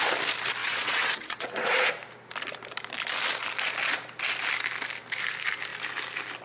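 Disposable plastic piping bag filled with macaron batter crinkling and rustling as it is pulled off a holder cup, then squeezed and twisted by gloved hands. The rustling starts suddenly and comes in uneven surges.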